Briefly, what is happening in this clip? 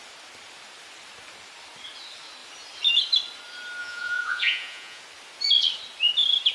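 Male Narcissus flycatcher singing.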